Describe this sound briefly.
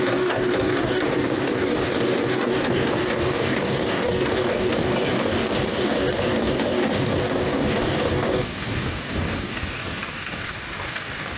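Small farm tractor's diesel engine running steadily under load while pulling a disc harrow through soil, with an even rapid chugging.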